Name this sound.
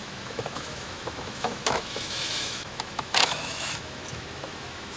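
tools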